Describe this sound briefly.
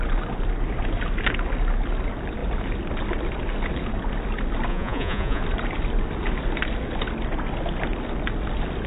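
Slow-motion playback of a dog's tail swishing in shallow water: a low, drawn-out watery wash with a few sharp ticks or splashes.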